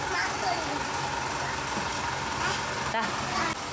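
Ready-mix concrete truck's diesel engine running, a steady low hum.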